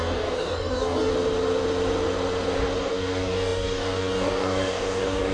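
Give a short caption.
1978 Puch Sport MK II moped's 50cc two-stroke engine running under way.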